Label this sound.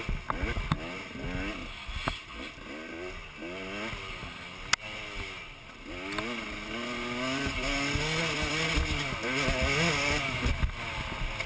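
motorcycle engine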